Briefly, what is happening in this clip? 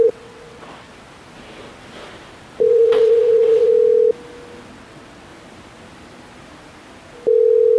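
Telephone ringback tone from the phone's earpiece while a call rings out unanswered.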